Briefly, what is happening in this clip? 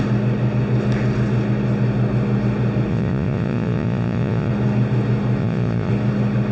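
A steady, loud mechanical drone with a low hum and a faint pulse. A few light clicks of a metal fork against a plate sound over it.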